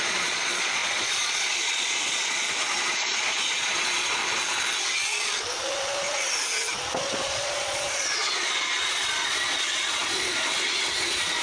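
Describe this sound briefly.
Electric angle grinder cutting metal. Its high whine drops in pitch each time the disc is pressed into the cut and rises again when eased off, several times over.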